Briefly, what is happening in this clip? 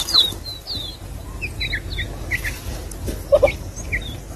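Wild birds calling: many short, high chirps from small birds throughout.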